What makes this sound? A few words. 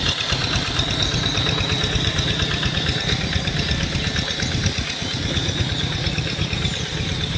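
engine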